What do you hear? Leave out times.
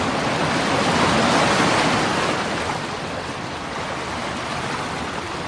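Red Sea waves washing onto a rocky shore.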